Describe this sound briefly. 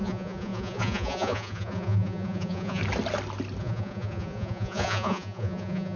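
Water pouring into the tub of a Giantex EP23113GB top-loading washing machine as it fills.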